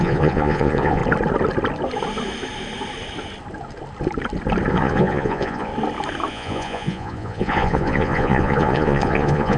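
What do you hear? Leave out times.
A scuba diver breathing through a regulator, heard through an underwater camera housing.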